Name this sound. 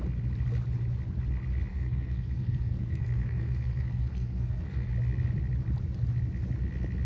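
boat engine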